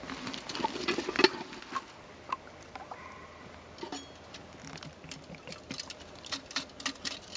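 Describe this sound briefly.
Handling noises of camp gear.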